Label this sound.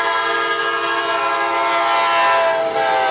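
train horn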